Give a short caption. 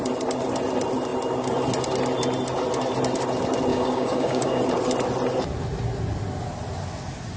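Golf cart running as it drives.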